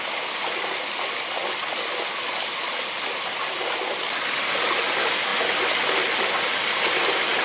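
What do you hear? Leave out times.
Steady rushing of a forest stream, a constant hiss of running water.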